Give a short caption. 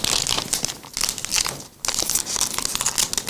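Foil wrapper of a Magic: The Gathering booster pack being torn open and crinkled by hand, in two stretches of crackling with a brief pause between.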